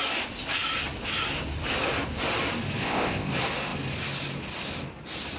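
Automatic car wash machinery working over the car, heard from inside the cabin: a loud, rhythmic swishing hiss that pulses just under twice a second over a low motor rumble.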